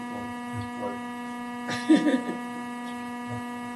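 Steady electrical mains hum, a constant buzz made of several fixed tones, in a quiet room. A brief faint sound comes about two seconds in.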